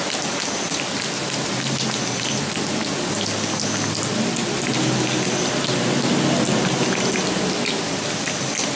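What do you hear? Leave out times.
A cat lapping and chewing wet food in broth from a dish: faint wet smacking and small clicks.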